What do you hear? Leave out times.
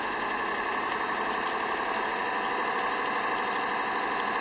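Cabin noise of a 1997 Ford F-250's 7.3 L Power Stroke turbo diesel V8 driving at low speed.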